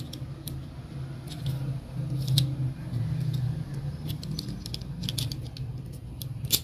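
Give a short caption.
Small clicks, taps and rattles of diecast and plastic toy cars and trucks being handled and turned over in the hands, with a few louder scraping rustles, over a steady low hum.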